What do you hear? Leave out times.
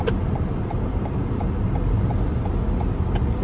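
Car cabin sound while driving: a steady low road and engine rumble.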